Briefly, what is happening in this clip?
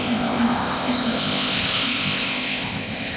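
A vehicle passing by.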